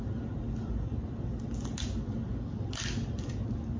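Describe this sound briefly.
Boiled snow crab leg shells cracked and snapped apart by hand: four sharp cracks.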